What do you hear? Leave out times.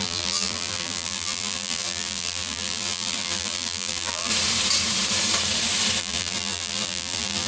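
Chilies, tomatoes and shallots sizzling in hot oil in a wok as they are stir-fried. A metal spatula scrapes and clicks against the pan now and then.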